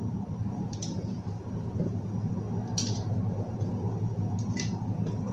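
Squares of soft dough being picked off a floured wooden counter and set on an air-fryer tray: a few brief, soft scrapes about every two seconds, over a steady low hum.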